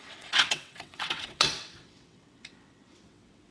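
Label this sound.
air rifle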